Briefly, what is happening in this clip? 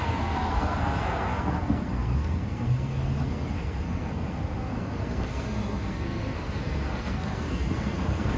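Street traffic at an intersection.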